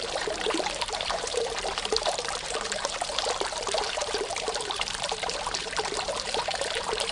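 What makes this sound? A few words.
liquid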